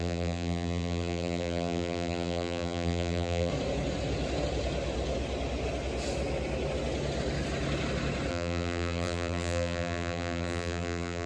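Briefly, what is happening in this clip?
City bus engines running at idle close by: a steady low hum.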